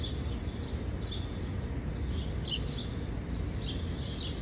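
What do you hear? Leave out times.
Small birds chirping.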